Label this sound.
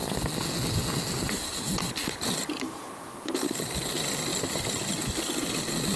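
ambience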